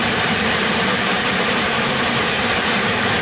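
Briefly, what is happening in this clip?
Water jetting through a leak in a wooden canal lock gate and splashing into the lock chamber.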